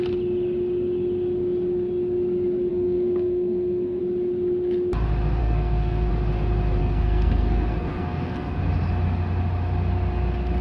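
Steady mechanical hum with one held tone. About five seconds in it switches abruptly to a deeper rumble with a higher held tone, like a running engine or motor.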